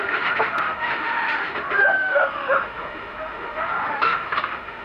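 Short animal calls, the loudest a brief falling call about two seconds in, with a few light knocks about a second in and again near the end.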